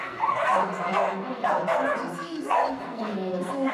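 A dog barking and yipping repeatedly over continuous crowd chatter.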